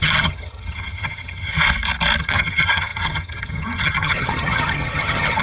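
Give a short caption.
Underwater sound through a camera housing: a steady rumble of water with scattered knocks.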